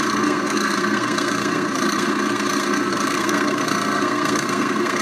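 Drill press running steadily with a faint, even hum while the workpiece spinning in its chuck is fed down onto an upturned drill bit held in the vise, drilling a centre hole.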